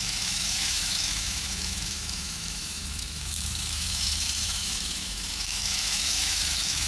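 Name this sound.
hiss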